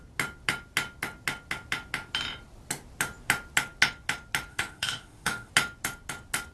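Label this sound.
hammer on anvil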